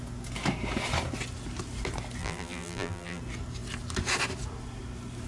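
Scattered light knocks and rustles of hands handling a mouse and laying a mousepad down on a silicone work mat, with a small cluster of taps about four seconds in, over a faint steady low hum.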